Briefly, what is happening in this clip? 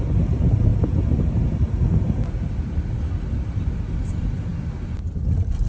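Road and engine noise inside a moving taxi's cabin.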